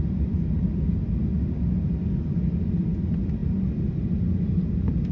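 Steady low rumble inside the cabin of a Boeing 737-800 taxiing after landing, its CFM56 engines at idle.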